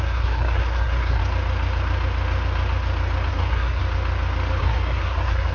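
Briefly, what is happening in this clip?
MTZ-82 tractor's four-cylinder diesel engine running steadily at low revs, a deep continuous engine hum.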